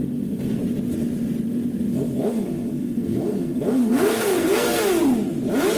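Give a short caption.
1000 cc BMW superbike inline-four engines idling steadily, with the throttle blipped in short, sharp revs that rise and fall.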